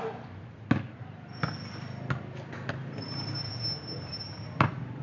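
A football being kicked: five sharp thuds spread over a few seconds, the one near the end loudest. A faint steady high tone sounds for about a second and a half in the middle.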